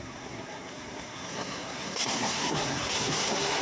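Steady rushing wind noise of a severe thunderstorm near a tornado, growing louder about halfway through, with a few short knocks.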